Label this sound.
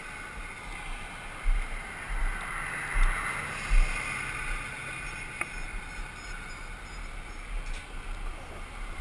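wind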